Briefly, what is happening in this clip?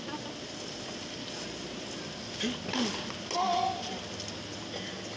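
Murmur of a tennis crowd in the stands.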